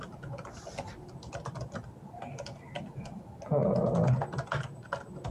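Computer keyboard typing: a faint, irregular run of quick keystroke clicks as a web address is typed into a browser.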